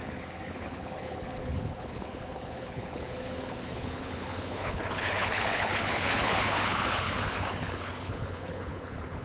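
Blizzard wind blowing across the microphone as a steady rush, with a louder swell about halfway through that fades again.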